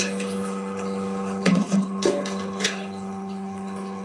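Milking equipment running with a steady, fixed-pitch motor hum. A few sharp metallic clanks come about one and a half to two and a half seconds in.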